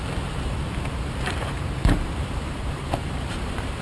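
A single sharp knock about two seconds in, with a much fainter click about a second later, over a low steady background hush.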